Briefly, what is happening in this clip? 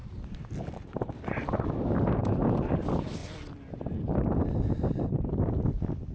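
Wind buffeting the microphone, a low uneven rumble that swells and fades, with a few light knocks.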